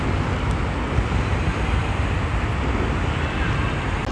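Steady outdoor background noise with a continuous low rumble and no distinct events.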